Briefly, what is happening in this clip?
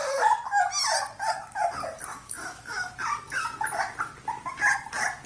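A litter of four-week-old Australian Labradoodle puppies yipping and whimpering in many short, high, overlapping calls.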